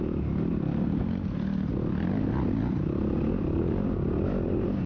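Yamaha YZ250FX's single-cylinder four-stroke engine running hard under load on a woods trail, its note rising and falling with the throttle.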